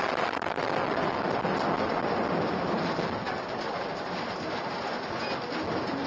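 Heavy rain and strong wind in a thunderstorm: a loud, steady roar of noise that cuts off abruptly near the end.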